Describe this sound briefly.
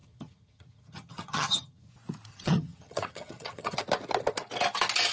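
Hand tools and loose metal parts of a rusty motorcycle clinking and knocking during disassembly, in scattered irregular strikes, with two longer stretches of rasping noise.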